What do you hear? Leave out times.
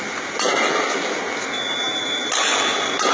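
Badminton rackets striking a shuttlecock in an echoing hall.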